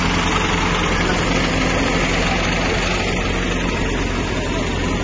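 A running engine droning steadily and low, under a constant hiss.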